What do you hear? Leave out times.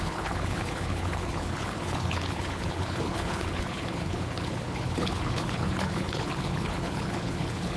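Chicken curry simmering and bubbling in a pan over a low steady hum, with a wooden spatula stirring through the thick gravy.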